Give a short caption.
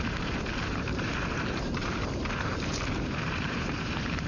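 Mountain bike running down a dirt trail, with clicks and rattles from the bike over the ground.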